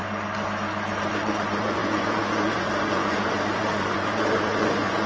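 Gear-head metal lathe running with a steady hum, its carbide insert turning forged steel on a medium power-feed pass.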